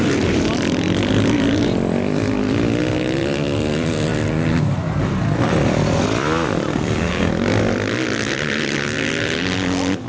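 Motocross bikes' engines revving hard as riders race past close by, the pitch rising and falling with the throttle. Near the end the sound drops sharply to a quieter, more distant level.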